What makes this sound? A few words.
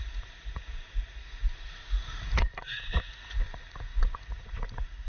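footsteps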